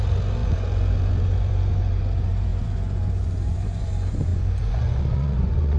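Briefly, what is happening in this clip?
Lamborghini R6.185 DCR tractor's six-cylinder diesel engine running steadily under load as it pulls a five-furrow reversible plough through heavy wet soil.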